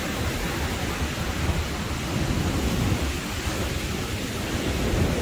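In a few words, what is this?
surf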